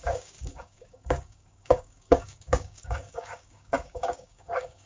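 A plastic spatula knocking and scraping against a nonstick frying pan as chopped white onion is stirred in oil, in uneven strokes about twice a second.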